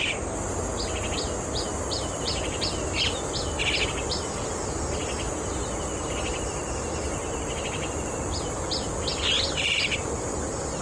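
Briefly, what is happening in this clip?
Wild birds calling from the surrounding greenery.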